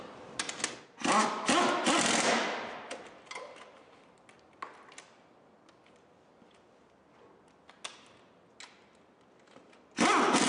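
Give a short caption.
Impact wrench hammering bolts home on an engine-to-gearbox assembly.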